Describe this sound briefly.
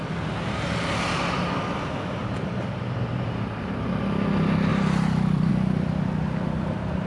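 Road traffic passing close by, one vehicle after another.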